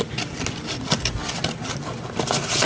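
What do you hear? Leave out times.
Paper gift bag and tissue paper rustling and crackling as they are handled, in irregular small clicks and crinkles.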